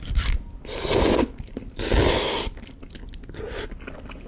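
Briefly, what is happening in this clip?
A person eating Buldak spicy stir-fried instant noodles up close: quiet chewing throughout.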